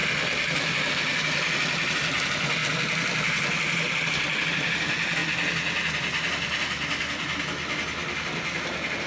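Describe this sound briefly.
A model steam train rolling around a curve of track: a steady whirring of wheels and motor, with a high note that slowly sways up and down in pitch.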